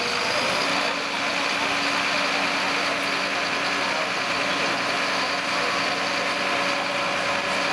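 Diesel engine of a Mercedes-Benz turntable ladder fire truck running steadily, its note shifting once about half a second in.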